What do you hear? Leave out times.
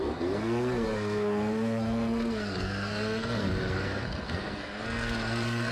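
Dirt bike engine running under throttle, its pitch climbing, holding, and falling back several times as the rider accelerates and eases off.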